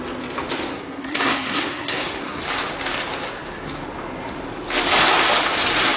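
Thin plastic bag of small white pebbles rustling and crinkling as a hand reaches in and takes pebbles out. The rustling comes off and on, loudest for about a second and a half starting about four and a half seconds in.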